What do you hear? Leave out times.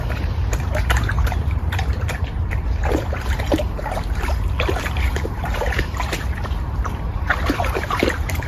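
A working cocker spaniel splashing and sloshing about in the shallows of a stream, nosing in the water: faint, irregular splashes and drips.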